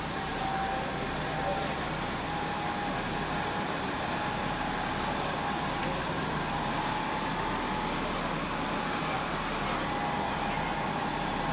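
Double-decker bus running at low speed while reversing slowly into its bay. A steady high tone sounds over the engine and traffic noise, with only brief breaks.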